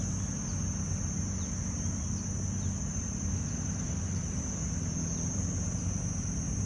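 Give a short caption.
Insects calling in one continuous high, steady drone.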